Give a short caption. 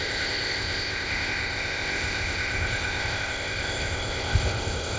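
Avro RJ100's four Honeywell LF507 turbofans running at taxi power: a steady jet whine with two high, even whistling tones over a broad rumble.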